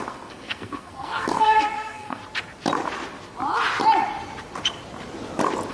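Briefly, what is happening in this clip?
Tennis rally.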